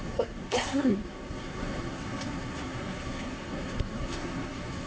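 A person coughs just under a second in, a short hack followed by a louder cough whose voice drops in pitch. After it comes a low steady room hum with a few faint ticks.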